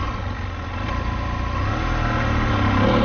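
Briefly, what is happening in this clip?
BMW F800 parallel-twin motorcycle engine revving, its pitch rising and falling.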